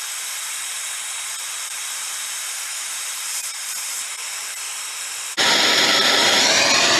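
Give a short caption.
Gas torch flame hissing steadily as it melts gold powder in a ceramic dish.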